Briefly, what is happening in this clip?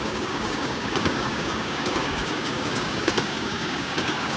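Large-scale ride-on model train running along its track, with a steady clatter of wheels over the rail joints.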